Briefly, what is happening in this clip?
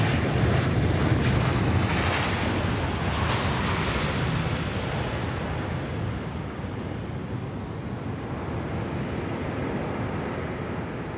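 Four-engine Airbus A340 jetliner with CFM56 turbofans landing.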